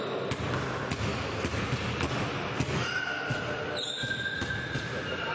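Basketball bouncing on the court floor during play, a string of irregular knocks over a hum of voices, with high squeaking tones from about halfway through.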